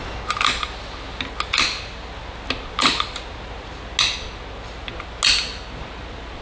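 Sharp plastic clicks, five of them about a second apart, as ignition wires are pushed one by one into a plastic ignition-wire separator clip on a Ferrari 348 engine's cam cover.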